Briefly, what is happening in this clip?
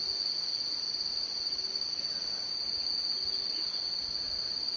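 Steady, unbroken high-pitched chorus of crickets or similar insects.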